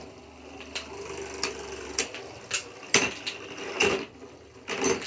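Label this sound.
spinning top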